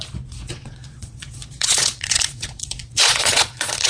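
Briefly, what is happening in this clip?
Foil wrapper of a Pokémon Trading Card Game Sun & Moon booster pack crinkling and tearing as it is opened by hand, in three bursts of rustling with quiet between them.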